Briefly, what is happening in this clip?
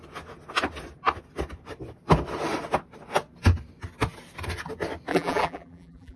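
CPU tower cooler being wrestled out of its black molded plastic packaging tray: irregular rubbing, scraping and knocking of plastic against the cooler and the table, in bursts with short pauses.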